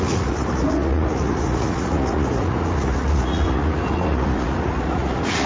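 Marker pen writing on a whiteboard, a few faint scratchy strokes, over a steady low rumbling background noise.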